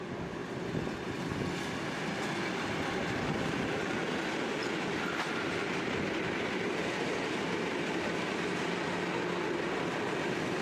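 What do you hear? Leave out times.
ED9M electric multiple unit running past on the rails.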